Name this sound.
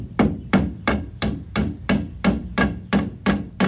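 hammer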